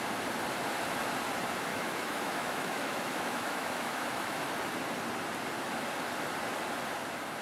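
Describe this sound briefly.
Heavy rain pouring down on roofs, a steady, even wash of noise with no thunder.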